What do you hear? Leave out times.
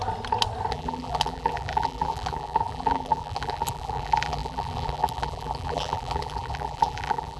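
Mountain bike riding over a paved village street: steady rolling noise and rumble from the tyres and bike, with a few sharp rattles and clicks from bumps.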